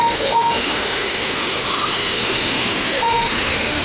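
Radio-control touring cars' electric motors whining high, the pitch rising and falling as the cars speed up and slow through the corners, with a few short beeps.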